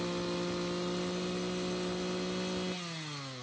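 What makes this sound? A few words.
brush cutter engine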